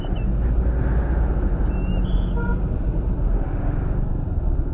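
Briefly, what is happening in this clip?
Steady low rumble of motor vehicle engines in a traffic jam.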